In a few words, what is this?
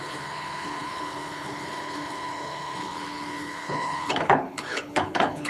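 hydraulic pump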